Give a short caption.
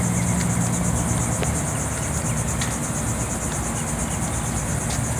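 Steady high-pitched buzz of an insect chorus, with a steady low hum underneath and a few faint ticks.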